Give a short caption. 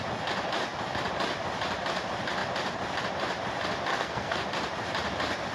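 Coaches of the Tejas Rajdhani Express passing at about 130 km/h: a loud, dense rush of wheel and air noise with a rapid, regular clickety-clack of wheels over rail joints.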